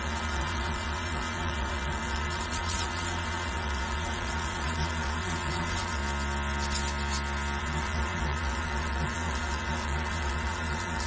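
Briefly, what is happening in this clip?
Small airbrush compressor running, a steady electric hum with a faint hiss of air as the airbrush sprays food colour onto a cake.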